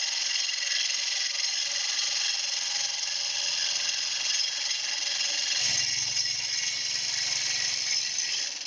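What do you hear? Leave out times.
Water-cooled circular saw blade of a stone CNC router cutting a stone slab: a loud, steady, high-pitched grinding hiss.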